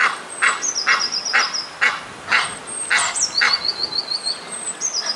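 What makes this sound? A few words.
goose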